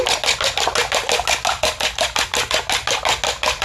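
Six raw eggs being beaten by hand in a bowl: a quick, steady clicking of the utensil against the bowl at about seven strokes a second.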